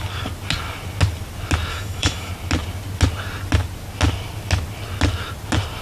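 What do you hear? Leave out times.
A tent stake being hammered into the ground at the tent's corner.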